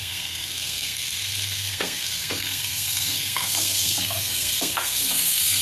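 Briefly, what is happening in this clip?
Chopped onions sizzling in hot oil and butter in a kadhai.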